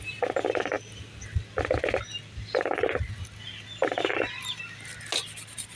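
Water in a village hookah (huqqa) gurgling as smoke is drawn through it, in four pulls about a second apart, followed by a single sharp click.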